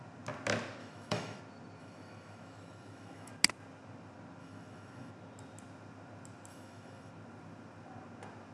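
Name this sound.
computer mouse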